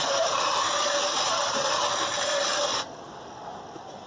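Cast-iron hand-cranked mill grinding, a continuous rasping, crunching mechanical noise that stops abruptly about three seconds in.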